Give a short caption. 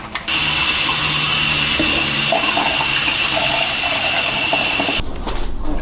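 Dry rice pouring from a bag into a stainless steel saucepan, a light hiss with small clicks.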